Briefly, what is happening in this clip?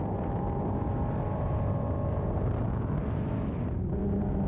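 Sand rail engine pulling hard up a steep dune climb.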